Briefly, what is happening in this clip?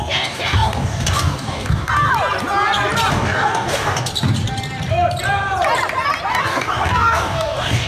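Basketball game on a hardwood gym floor: sneakers squeak again and again as players cut and stop, and the ball thumps on the floor, echoing in the hall.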